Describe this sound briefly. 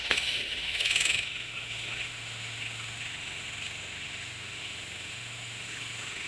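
Engine of a converted three-wheeled ride-on motoblock running steadily while its rotary tiller churns the soil.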